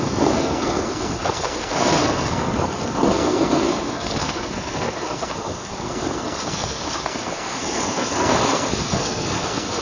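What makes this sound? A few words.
wind and snow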